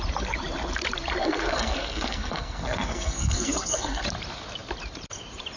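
Canoe paddle strokes from a solo Kevlar canoe: water splashing and dripping off the paddle, with small knocks throughout. A single louder low thump comes about three and a half seconds in.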